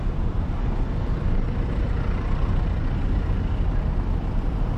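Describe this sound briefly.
Steady urban road traffic: cars and vans idling and moving past close by, a continuous low rumble.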